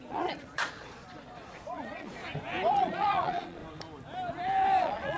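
A softball bat striking a pitched ball with one sharp crack about half a second in. Loud shouting from players follows.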